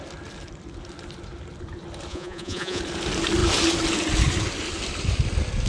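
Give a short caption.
E-mountain bike rolling down a steep dirt descent.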